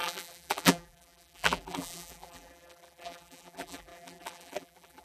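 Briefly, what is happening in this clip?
Cardboard box being opened by hand: tape tab tearing, flaps rustling and scraping.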